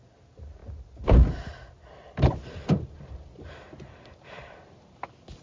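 A toddler blowing short, breathy puffs into a harmonica: a few separate bursts, the loudest about a second in.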